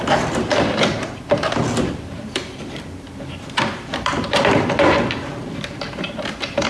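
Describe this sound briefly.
Hard 3D-printed plastic heat-exchanger housings being handled and fitted together on a wooden tabletop: irregular knocks, scrapes and clatter.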